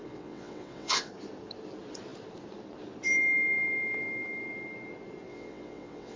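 A sharp click about half a second in, then a single high ding about two and a half seconds in that rings out and fades over about two seconds.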